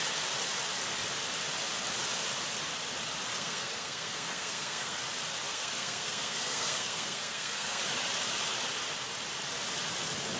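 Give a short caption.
Heavy rain pouring steadily during a thunderstorm, its level swelling and easing.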